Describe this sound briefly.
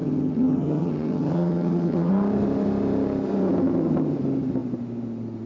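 A car engine revving, its pitch climbing and dropping again and again.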